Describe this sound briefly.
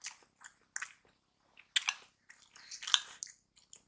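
Close-up wet chewing and mouth smacking while eating rice and vegetables, a string of short, sharp clicks, with a spoon now and then scraping against a ceramic bowl.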